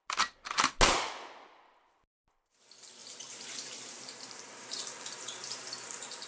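A quick cluster of sharp bangs about half a second in, the last and loudest ringing away. Then water pours and splashes steadily over a man's head and cuts off suddenly near the end.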